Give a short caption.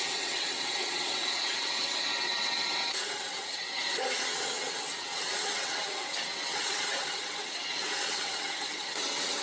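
Bandsaw running steadily while its blade cuts a row of kerfs into a thick wooden slab.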